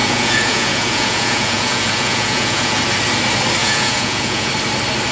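Large band sawmill running: a steady, loud mechanical noise of the saw and its drive, with no break in it.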